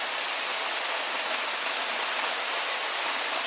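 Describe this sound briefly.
Heavy rain falling steadily: an even hiss with fine scattered drop ticks.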